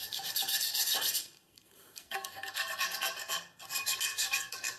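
A sharp blade scraping old silicone sealant off the glass corners of an aquarium in rapid back-and-forth strokes. The scraping comes in two spells, with a short pause about one and a half seconds in.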